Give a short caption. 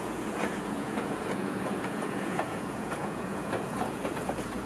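A train rolling past.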